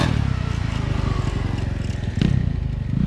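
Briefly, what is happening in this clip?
Motocross dirt-bike engines on the track, revving up and falling back again and again as the riders accelerate and shift.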